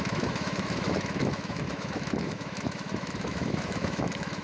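Motorcycle engine running steadily with a fast, even beat.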